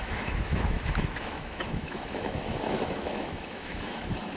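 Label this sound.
wind noise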